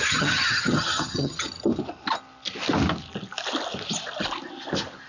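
Water splashing and sloshing against the side of a small fishing boat as a hooked redfish fights close to the hull. The splashing comes in irregular bursts, with a few sharper splashes about one and a half and two and a half seconds in.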